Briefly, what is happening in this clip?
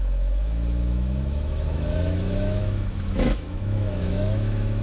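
Semi-truck diesel engine heard from inside the cab as the driver works an 18-speed manual gearbox.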